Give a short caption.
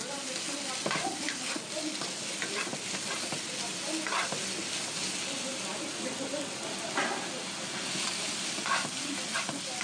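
Hagfish pieces, onion and bell peppers sizzling in a nonstick wok while being stirred and tossed with a spatula, with irregular scrapes and knocks of the spatula against the pan over a steady frying hiss.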